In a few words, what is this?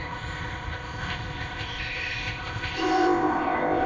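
train horn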